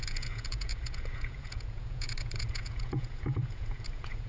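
Sea water lapping and splashing at the surface around a camera held at the waterline, over a steady low rumble. There are a few soft knocks about three seconds in.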